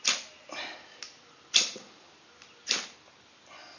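Spine of a Morakniv carbon knife scraped hard along a ferrocerium rod. There are three sharp rasping strikes about a second apart, with lighter scrapes between them.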